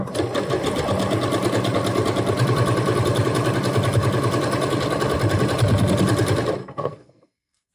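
Domestic sewing machine stitching steadily at speed through layers of fabric and stretched elastic, a fast even rhythm of needle strokes that stops about seven seconds in. A single small click follows near the end.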